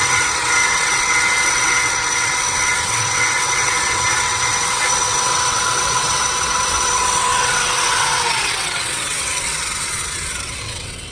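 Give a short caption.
Handheld angle grinder running at a steady whine, its disc grinding the steel cutting edge of an ID card cutter die in repeated short passes, sharpening it.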